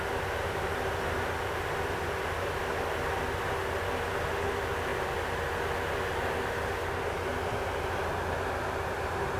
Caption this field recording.
recorded on night ferry trelleborg - travemuende, august 10 to 11, 2008.